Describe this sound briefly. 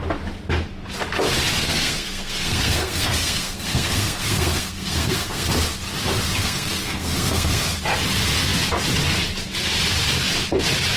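Paint roller rolling paint onto drywall.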